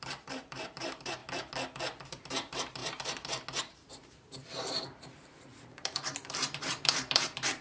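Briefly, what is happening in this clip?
Rapid back-and-forth rubbing and scraping by hand on the wooden body of an antique molding plane, cleaning off the old grimy surface. The strokes come quickly, in several bouts with short pauses between them.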